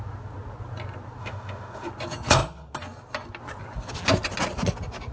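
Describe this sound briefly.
Newfoundland puppies panting close to the mail slot, with scattered clicks and knocks.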